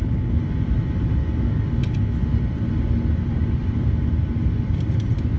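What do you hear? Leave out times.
Steady cabin rumble of a Boeing 737-800 climbing out, its CFM56-7B engines and the airflow heard from a window seat.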